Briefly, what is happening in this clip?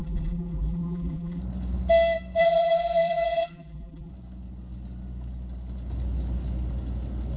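Small narrow-gauge railway locomotive running with a steady low drone as the train approaches.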